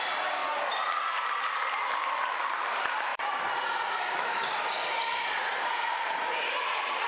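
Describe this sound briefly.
Basketball game in a gym: the ball bouncing and sneakers squeaking on the hardwood court, under shouting from players and spectators that rings around the hall.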